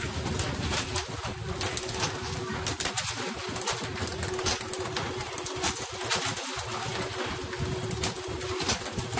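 Sea spray rushing along the side of a pole-and-line fishing boat, with frequent sharp slaps as tuna are swung aboard and hit the deck, over a steady low hum.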